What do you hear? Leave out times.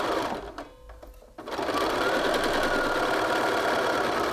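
Bernina sewing machine stitching steadily at speed, basting a collar stand to a shirt collar.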